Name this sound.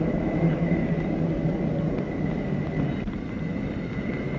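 background rumble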